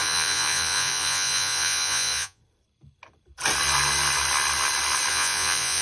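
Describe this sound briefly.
Cordless electric ratchet spinning an 8 mm socket to back out the ignition coil bolts.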